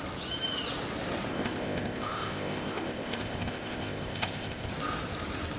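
Steady rushing noise of wind on the microphone outdoors. A short rising-then-falling chirp comes about half a second in, and a faint short tone recurs every few seconds.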